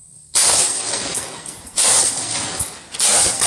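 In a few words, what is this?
gunshot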